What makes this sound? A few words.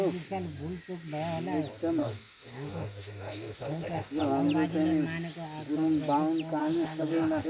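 chanting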